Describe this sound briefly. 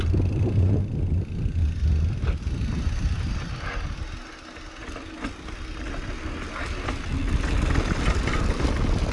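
Wind buffeting the camera microphone over the rumble of tyres on a rough dirt trail and the rattle of a mountain bike on the way down.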